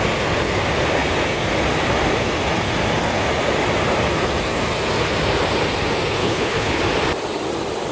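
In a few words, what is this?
waterfall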